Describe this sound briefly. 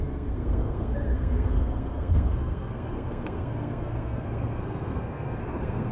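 Tokyo Metro 03 series chopper-control motor car running, heard on board: a steady rumble of wheels and traction equipment.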